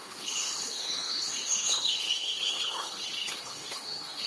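Forest ambience: small birds chirping in short, repeated high-pitched phrases over a faint steady hiss, with a couple of faint clicks about three and a half seconds in.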